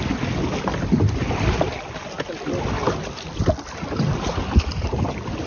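Paddles splashing and water slapping a large canoe crossing choppy lake water, with gusty wind buffeting the microphone, as the crew paddles hard into a headwind. Uneven knocks and splashes come through the wind throughout.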